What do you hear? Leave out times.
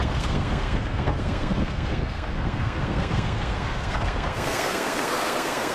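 Rushing whitewater rapids heard from a canoe running them, with heavy wind buffeting on the microphone and a low rumble.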